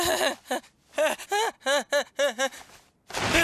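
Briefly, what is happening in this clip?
A young man's voice in broken, hysterical laughter, a run of short syllables rising and falling in pitch.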